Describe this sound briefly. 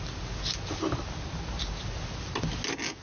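Small scissors snipping through loose gauze mesh a few times, each a short sharp click.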